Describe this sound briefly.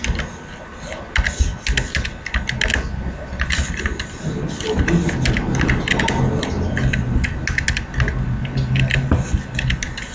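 Computer keyboard being typed on: irregular runs of quick keystroke clicks.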